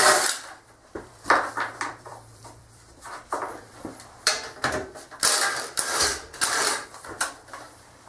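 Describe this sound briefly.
Handheld power driver running in a string of short bursts, one of them longer, backing out the bolts that hold the front skid plate on the underside of a Honda TRX70 quad, with clinks of metal as the bolts and plate come loose.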